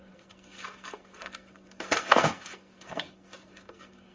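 Metal parts and tools clinking and clattering as they are handled, in a few short scattered knocks, the loudest cluster about two seconds in, over a steady low hum.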